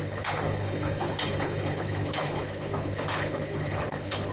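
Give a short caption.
Candy Grand'O Vita front-loading washing machine tumbling its wet load during the wash: the drum motor hums steadily, with light irregular clicks throughout.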